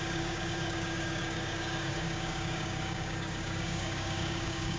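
Mazda CX-5's SkyActiv four-cylinder petrol engine idling steadily under the open hood, with a constant hum over a low rumble.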